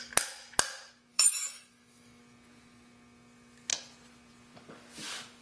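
Metal clicks and clinks from handling a steel chisel-sharpening jig and a small wrench: three sharp clicks in the first second, then a ringing metallic clink about one and a half seconds in, and one more click near four seconds.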